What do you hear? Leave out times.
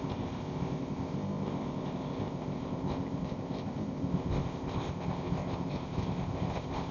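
Muni Powell-Mason cable car rolling along its track: a steady rumble and clatter from the car running on its rails.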